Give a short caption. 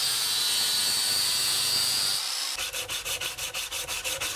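Rapid back-and-forth hand rubbing on the cast-metal part of an old hand drill.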